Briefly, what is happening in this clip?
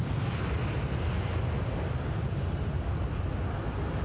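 Jet engines of a twin-engine airliner running steadily on the runway.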